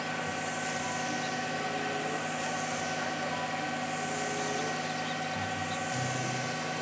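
A concrete mixer truck's diesel engine running steadily while the drum turns and discharges concrete down the chute, with constant engine tones over an even mechanical rumble.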